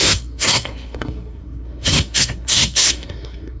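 Canned compressed air sprayed through its thin straw nozzle in short blasts, blowing spilled ink out from behind a drawer's hinge: two quick blasts in the first second, then four more in quick succession about two seconds in.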